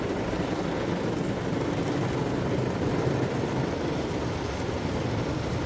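Automatic car wash running, heard from inside the car's cabin: a loud, steady noise of the wash brushes and water spray working against the bodywork.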